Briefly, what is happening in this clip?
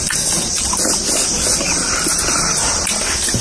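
People chewing and smacking their lips while eating by hand, with scattered sharp smacks and clicks. A steady high-pitched hiss runs underneath.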